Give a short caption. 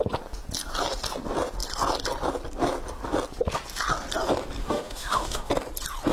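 Close-miked crunching of hard frozen matcha and coloured ice being bitten and chewed, dense rapid crunches throughout, with a metal spoon scraping the ice in the bowl.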